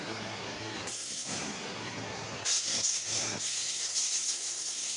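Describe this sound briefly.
Compressed-air blow gun hissing.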